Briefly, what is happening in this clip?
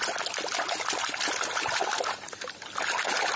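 Water splashing and sloshing as a hand scrubs a small toy truck under water in a basin.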